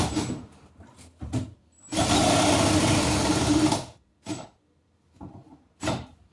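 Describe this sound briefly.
Cordless drill turning the winch of a Racor PHL-1R ceiling cable hoist to lift a truck camper shell, run in stop-start bursts.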